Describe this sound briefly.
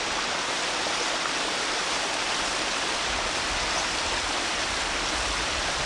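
Small brook of water pouring from a metal spout and splashing down over rocks: a steady rush.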